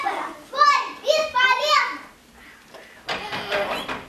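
A young child's high-pitched voice speaking for about two seconds. Near the end comes a short burst of rustling, shuffling noise.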